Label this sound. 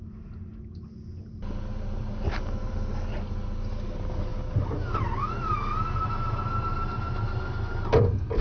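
outboard motor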